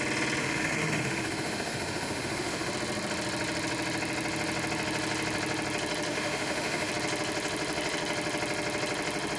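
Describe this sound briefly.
Microcosm M1 model marine steam engine, a small double-acting brass engine (9.5 mm bore, 15 mm stroke), running fast and steadily on steam from a small boiler.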